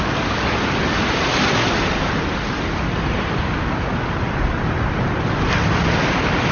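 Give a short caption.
Sea surf rushing onto a beach, swelling and easing as waves break, with wind rumbling on the microphone.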